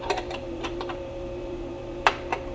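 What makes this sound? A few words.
metal parts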